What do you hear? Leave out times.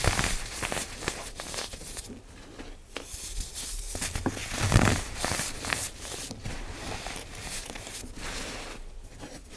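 Hands crushing and crumbling dried baking-soda blocks moulded as soap bars, with continuous crunching and crackling and powder falling onto a heap of loose baking soda. Sharper cracks come now and then.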